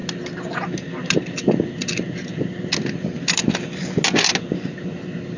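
Scattered sharp clicks and clinks of small hard parts being handled, with a quick cluster of them about four seconds in, over a steady low hum.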